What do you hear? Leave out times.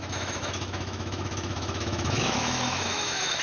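Yamaha Rhino UTV's single-cylinder engine and drivetrain running as the vehicle is driven a short way. It gets louder.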